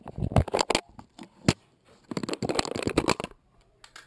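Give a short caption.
Handling noise on a GoPro Hero 2 in its plastic housing: a quick run of clicks, knocks and rubbing as the camera is gripped and swung about.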